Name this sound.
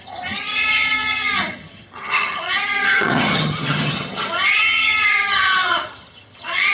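cat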